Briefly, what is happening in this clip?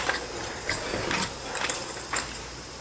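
Close-miked mouth noises after eating very spicy noodles: lip smacks, breaths and short clicks.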